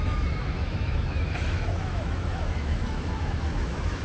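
Night street ambience in a busy shopping lane: a steady low rumble with faint voices of passers-by, and a brief rush of noise about one and a half seconds in.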